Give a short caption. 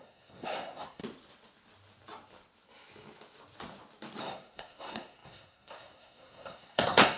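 Nylon fabric and webbing straps of a padded gear bag being handled: quiet, irregular rustles and scrapes as a strap is worked and a panel of the bag is moved.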